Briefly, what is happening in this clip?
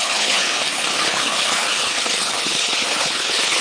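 Saito FG-20 single-cylinder four-stroke gasoline model-aircraft engine turning a 16x6 propeller.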